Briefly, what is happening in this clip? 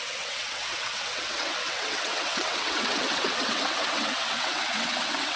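Water spilling over mossy rocks in a small cascade: a steady rush and splash with trickling.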